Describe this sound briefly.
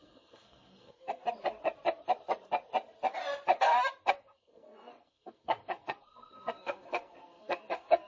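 Rooster crowing several times, with runs of rapid clucking between the crows.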